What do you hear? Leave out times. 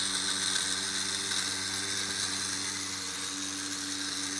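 Small electric motors of a scale-model grain dryer running steadily, driving its augers and elevator: a hum with a high hiss.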